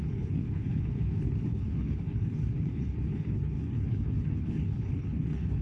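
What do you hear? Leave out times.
Steady cabin drone of a turboprop airliner in flight: engine and airflow noise heard from a window seat, a loud, even low rumble.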